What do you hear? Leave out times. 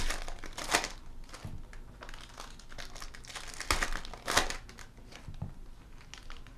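Foil wrappers of 2018 Prizm football card packs crinkling and tearing as the packs are ripped open by hand, in short, irregular crackles.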